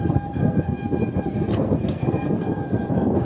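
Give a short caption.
Running noise of a road vehicle heard from on board, rattling and jolting continuously as it drives over a rough road.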